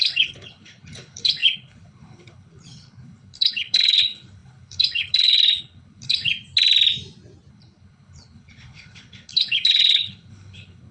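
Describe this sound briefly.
Female prenjak calling: short, sharp, high chirps in quick runs of two to four, with pauses between runs.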